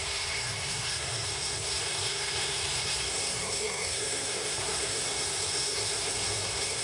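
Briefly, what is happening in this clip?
Align T-Rex 450 Pro electric RC helicopter in flight, its brushless motor and gears whining steadily over the rotor blade noise.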